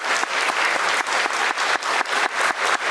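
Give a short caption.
A short hush.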